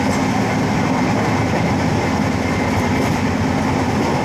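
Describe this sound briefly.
An LHB passenger coach running at speed, heard from on board: a steady, loud rumble of wheels on the track.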